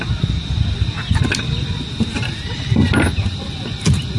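Wooden deck boards of a small wooden boat knocking and scraping as a board is lifted off the fish hold: a few separate knocks, the loudest about three seconds in.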